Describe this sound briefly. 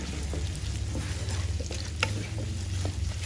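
Sliced shallots, garlic and lemongrass sizzling in oil in a wok while a wooden spatula stirs them, with scattered scrapes and taps of the spatula on the pan. The aromatics are being sautéed until fragrant. A steady low hum runs underneath.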